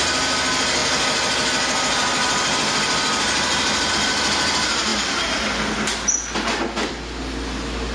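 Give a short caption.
2004 Cummins ISX EGR inline-six diesel engine running on a test stand, its speed dropping away and picking up again a few times.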